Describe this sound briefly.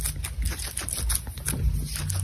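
Guinea pig chewing and tearing lettuce leaves: a fast, irregular run of small crunching clicks, over a faint low hum.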